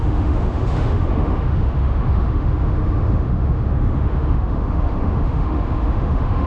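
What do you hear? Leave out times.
Motorcycle engine running steadily while riding, with heavy wind noise on the microphone. A faint engine hum shifts a little in pitch now and then.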